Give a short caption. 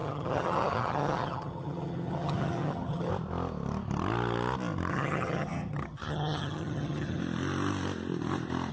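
KTM EXC two-stroke dirt bike engine revving up and down over and over as it is ridden along a trail, on and off the throttle.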